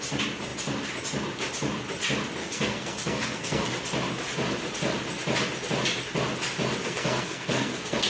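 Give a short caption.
Old stationary diesel engine with a large flywheel running steadily: a regular rhythm of sharp knocks over a low steady drone.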